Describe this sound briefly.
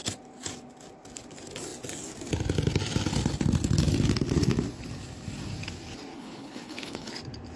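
A cardboard shipping box being opened and unpacked: scattered scrapes and tearing.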